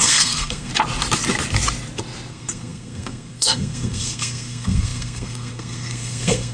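Pages of a small paperback picture book being turned and pressed flat by hand: faint paper rustles and a few light taps, the sharpest about three and a half seconds in.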